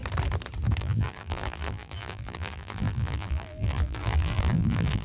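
Wind buffeting the microphone in uneven low rumbles that swell and fade, loudest near the end, over light scattered ticks of rain.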